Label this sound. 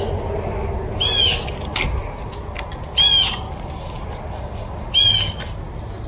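bird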